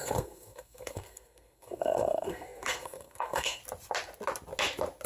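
Hands pulling open a small clear plastic blister pack: a short crinkle, then a quick run of sharp plastic clicks and crackles, loudest near the end.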